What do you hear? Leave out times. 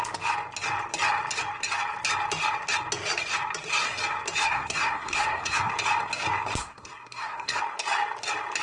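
Raw peanuts being stirred continuously in a dry frying pan with a wooden utensil, the nuts rattling and scraping against the pan.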